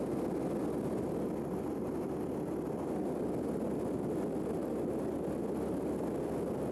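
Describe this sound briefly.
Diamond DA20 Katana light aircraft's engine and propeller droning steadily in cruise, heard from inside the cockpit.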